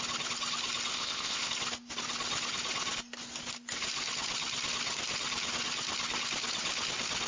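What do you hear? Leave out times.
Steel plane iron, clamped in a roller honing guide, rubbing back and forth on a sharpening stone in a continuous gritty scrape.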